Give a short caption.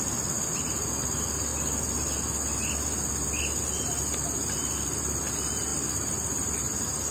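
Steady, high-pitched drone of an insect chorus that runs on without a break.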